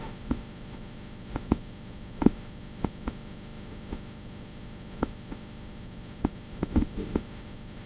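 Handling noise from a small body-worn action camera as its wearer moves across rough ground: irregular knocks and clicks, one or two a second, over a low rumble that swells a few times.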